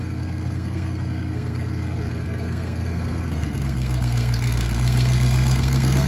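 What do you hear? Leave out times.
Fox-body Mustang engine running with the mufflers off, its exhaust open at the pipes. It idles, is revved in a quick series of about eight blips.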